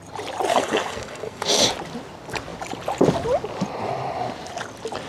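A hooked bass splashing and thrashing at the water's surface as it is reeled up to the boat, with a splash about a second in and a sharp knock, the loudest sound, a little later.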